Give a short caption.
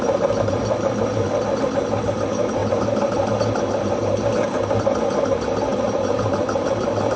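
Holbrook C8 metal lathe running steadily under power feed, boring out the drawbar, with a regular low throb.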